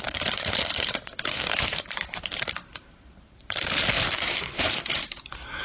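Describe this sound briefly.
Clear plastic bags around plastic model kit runners crinkling and rustling as they are handled, in irregular bursts with short pauses.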